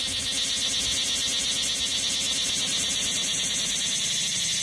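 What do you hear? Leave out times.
Cicada calling.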